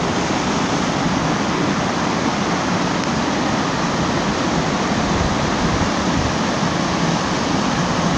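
Muddy floodwater rushing in a torrent over stones and debris, a steady, unbroken rushing noise.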